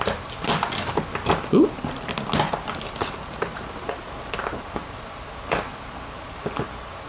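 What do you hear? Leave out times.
Hands rustling a black packaging bag and tugging at its red chain-stitched pull string.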